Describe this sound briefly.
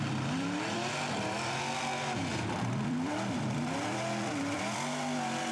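Lifted mud truck's engine revving hard, its pitch climbing and falling again and again as the big tires spin and churn through deep mud.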